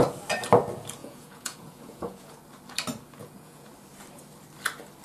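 Tableware handled on a table: a plate and spoon set down and moved, giving a few separate clinks and knocks. The two loudest come close together near the start, then lighter taps follow.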